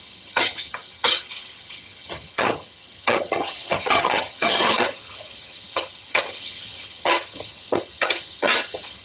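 A utensil stirring chopped onions in a nonstick frying pan as they sauté: irregular sharp scrapes and taps against the pan, about two a second, loudest about halfway through.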